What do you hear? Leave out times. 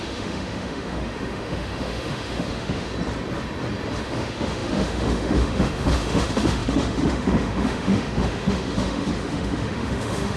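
Freight train's loaded tank cars rolling past, steel wheels rumbling and clacking over the rail joints.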